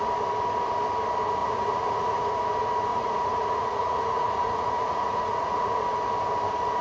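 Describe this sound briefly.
Hair dryer blowing steadily, its airflow carrying a high, constant motor whine. It is heating the glass back of a smartphone to soften the adhesive before the back is pried off.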